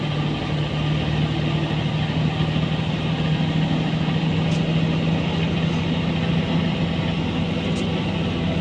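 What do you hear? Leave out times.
Mercedes-Benz O405N2 city bus engine running, heard from inside the passenger cabin as a steady low hum with a few faint ticks.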